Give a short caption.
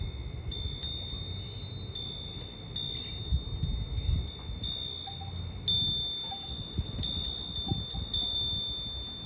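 A wind chime tinkling in the breeze: many quick, irregular strikes over a ringing tone that carries on throughout.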